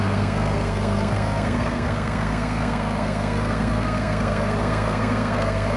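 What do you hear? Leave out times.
County 764 tractor's diesel engine running steadily, heard from the driver's seat.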